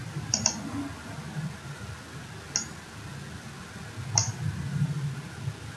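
Computer mouse clicking over near silence: a quick double click about half a second in, then single clicks near three and four and a half seconds.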